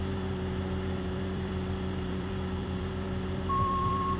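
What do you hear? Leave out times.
Bobcat tracked loader's engine running steadily while its reversing alarm beeps in spells.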